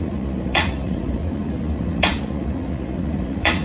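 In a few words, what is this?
metronome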